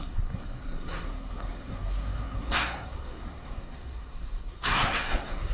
roder, barn yard, milk charn
At a barn yard. A short recording of the sound of milk charns in the cow shed. Unfortunately some wind blows and a car passing by.
Roder, Bauernhof, Milchkannen
Auf einem Bauernhof. Eine kurze Aufnahme von dem Geräusch von Milchkannen in einem Kuhstall. Leider bläst ein frischer Wind und ein Auto fährt vorbei.
Roder, basse-cour, bidon à lait
Dans une basse-cour. Un court enregistrement du son des bidons à lait dans l’étable à vaches. Malheureusement, le vent souffle et une voiture passe.
Luxembourg